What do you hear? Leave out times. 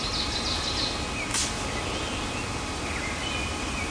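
Woodland songbirds chirping faintly.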